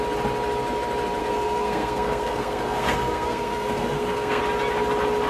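Steady hum made of a few pure tones, with a faint knock about three seconds in as the lid of the electric glass kiln begins to lift.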